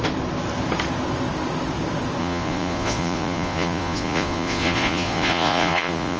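A few light clicks and taps as a makeup brush and a cardboard eyeshadow palette are handled, then a short soft rustle near the end, over a faint steady hum.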